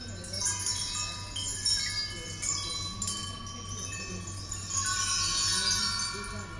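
Iron sound sculpture ringing with clear, bell-like metallic tones. New tones start suddenly about every second and ring on, overlapping one another.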